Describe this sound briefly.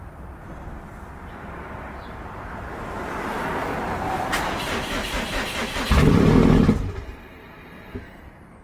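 Cold start of a Subaru WRX STI's turbocharged flat-four, fuelled with E85.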